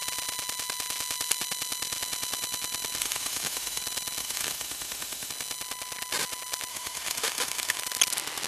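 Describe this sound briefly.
Electromagnetic interference from a wifi router picked up by a telephone pickup coil: a steady high buzz under dense, rapid crackling static.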